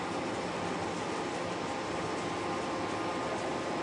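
Hydraulic power pack's electric motor and pump running steadily, a continuous mechanical hum with faint steady tones, while hydraulic rams are pressure-tested.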